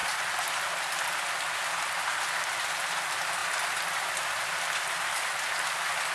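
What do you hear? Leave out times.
Steady rain falling: an even, bright hiss with occasional sharp drop ticks, unchanging throughout.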